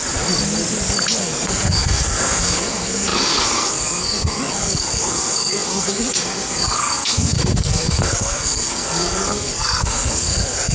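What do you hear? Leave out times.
Steady high-pitched chorus of insects such as crickets, with a regular pulsing chirp running through it. A few low thumps and sharp clicks break in.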